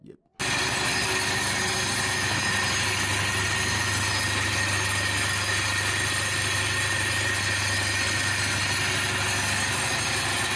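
An EFL 2 mk3 mechanical sieve shaker running a stack of test sieves loaded with a gravelly soil sample: a loud, steady vibrating rattle over a constant low hum, starting about half a second in. The machine is grading the soil by particle size in a sieve analysis.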